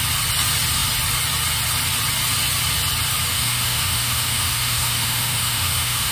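K'nex roller coaster model's motor-driven chain lifts running steadily, a continuous mechanical whir with a low hum underneath.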